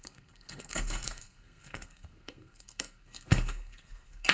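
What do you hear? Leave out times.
Cardboard box being opened by hand: irregular rustles, scrapes and light knocks of packaging.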